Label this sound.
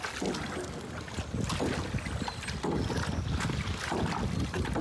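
kayak paddle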